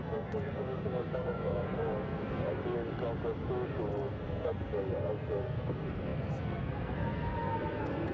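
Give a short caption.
Airbus A380 airliner flying a slow, low-power pass overhead: a steady, continuous jet roar and rumble from its four Rolls-Royce Trent 900 turbofans, with voices faint underneath.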